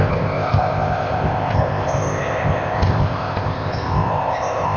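Volleyball gym ambience: balls thumping on the hard court floor, short high sneaker squeaks and players' voices throughout.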